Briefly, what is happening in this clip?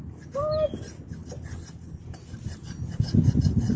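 Sharpening stone rubbed in runs of quick strokes along the edges of a steel sheep-shearing comb, taking the burrs off after grinding, with short pauses between runs.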